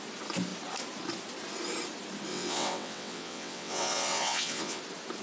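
Black marker pen drawing on paper: a scratchy stroke about three and a half seconds in as a line is drawn, another near the end, and a few light taps and rubs before it.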